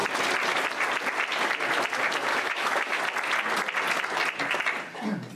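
Audience applauding, many hands clapping in a dense patter that dies away near the end.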